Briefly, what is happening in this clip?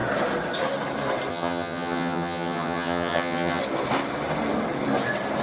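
Train moving along a station platform: a steady rumble of wheels on rails with many light clicks and clinks.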